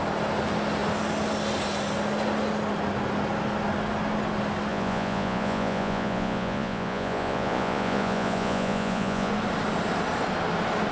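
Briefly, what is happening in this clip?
Volvo EC950F excavator's diesel engine running steadily under load with a constant drone while it digs and loads articulated dump trucks.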